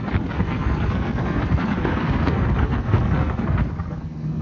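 Wind buffeting the microphone of a wake-surf boat under way, over the rush of the boat's engine and water. About four seconds in the wind eases and the steady hum of the engine comes through.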